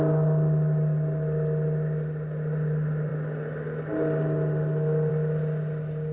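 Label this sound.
bell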